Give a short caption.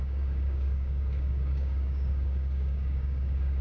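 Cabin sound of an Alexander Dennis Enviro400MMC (E40D) double-decker bus on the move: a deep, steady diesel engine drone with road rumble.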